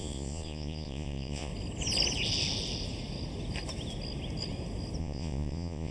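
Outdoor ambience: a steady hiss with short high chirps repeating evenly throughout, and a brief gliding bird-like chirp about two seconds in.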